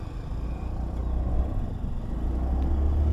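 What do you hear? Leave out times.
A scooter under way.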